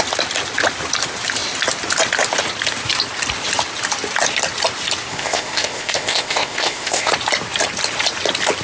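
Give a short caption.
Pigs eating wet mash from a feed bowl, chewing and smacking in quick, irregular clicks.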